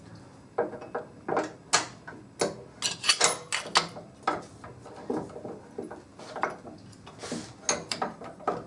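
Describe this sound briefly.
Irregular metallic clicks, taps and knocks as a starter motor's reduction gear housing is clamped in a steel bench vise and a spanner is fitted to its output gear nut.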